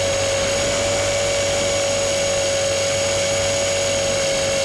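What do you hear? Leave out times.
Motor and propeller of a radio-controlled model airplane, heard from on board in flight: a loud, steady high whine that shifts slightly in pitch a few times, over a rush of wind.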